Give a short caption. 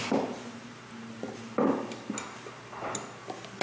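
A glass cup and metal ice tongs being handled and set down on a table: several separate knocks and clinks of glass and metal.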